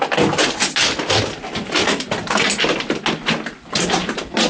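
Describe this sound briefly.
Footsteps on a rough, gritty path: a continuous run of short scuffing steps and knocks, irregular in strength.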